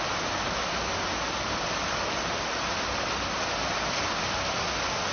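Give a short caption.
Steady rush of water spilling over a low concrete weir into a canal.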